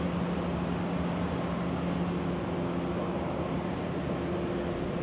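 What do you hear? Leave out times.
Steady drone of a car ferry's machinery heard on the enclosed vehicle deck: a constant low hum with a noisy rush over it, from the ship's engines and ventilation fans.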